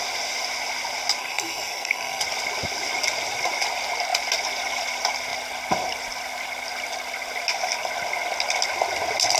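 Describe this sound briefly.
Underwater pool sound heard from a submerged camera.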